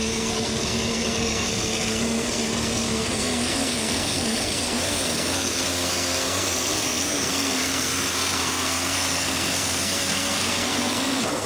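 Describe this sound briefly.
Super stock diesel pulling truck's engine running hard under load.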